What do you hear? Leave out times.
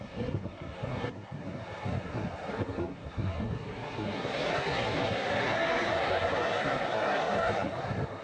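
Stadler FLIRT electric multiple units running through the station.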